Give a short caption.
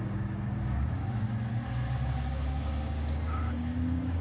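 Diesel truck engine being cranked by its starter without catching, just after its fuel system was bled from running dry.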